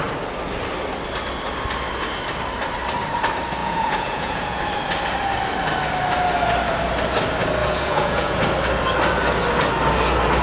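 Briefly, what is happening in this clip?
SEPTA ABB N5 electric railcar passing: its motor whine falls steadily in pitch as it slows, with wheel squeal and wheel clatter on the curved track.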